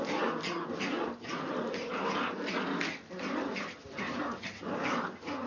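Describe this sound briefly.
A litter of Jagdterrier puppies growling and whining at one another as they play-fight, a continuous jumble of small voices with scuffling.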